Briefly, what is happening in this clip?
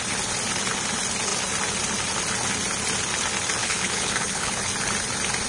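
Garden pond waterfall splashing steadily onto the water surface, a constant rain-like hiss of falling spray.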